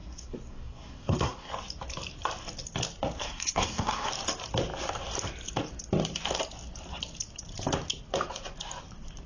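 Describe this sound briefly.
Hands squishing and rubbing a thick spice-paste marinade into raw chicken pieces in a plastic container: an irregular run of short wet squelches and slaps.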